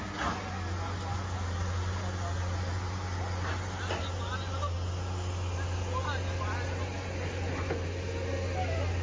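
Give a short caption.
Indistinct voices over a steady low rumble.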